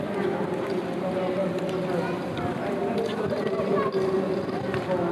Ale Róż, Kraków, Poland - (177 BI) Aleja Róż on Sunday
Binaural recording of a Sunday atmosphere of Aleja Róż promenade with a distant event heard in the background.
Recorded with Soundman OKM on Sony PCM D100.
województwo małopolskie, Polska, 2 July